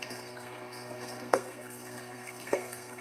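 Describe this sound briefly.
Thick beef karahi curry simmering and faintly crackling in a steel karahi over a steady hum, with a few sharp clicks of a spoon knocking against the pan.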